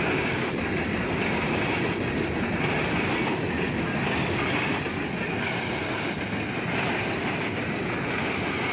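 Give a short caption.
An empty coal train's open-top hopper cars rolling past close by, with a steady wheel-on-rail rumble.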